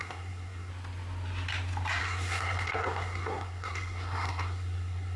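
A page of a large hardcover picture book being turned: a soft paper rustle with some handling noise about one and a half to two and a half seconds in, over a steady low hum.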